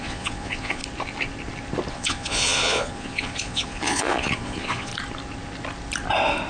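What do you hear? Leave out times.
Close-miked eating of napa-cabbage kimchi and rice soup.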